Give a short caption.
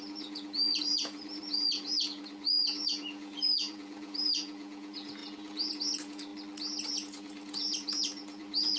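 Young chicks and a duckling peeping.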